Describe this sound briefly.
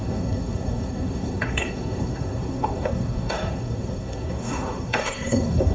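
Metal clinks and knocks as the cast aluminium timing gear cover is worked loose from a dismantled Toyota 14Z diesel engine.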